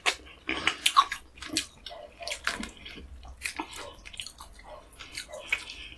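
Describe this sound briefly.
Wet, messy eating sounds: chewing and lip smacks from someone eating fish in egusi soup by hand, with fingers squelching through the soupy fish.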